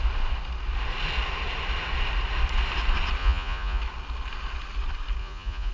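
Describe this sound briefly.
Mountain bike ridden fast over a forest trail: a constant low rumble of bumps and wind on the microphone.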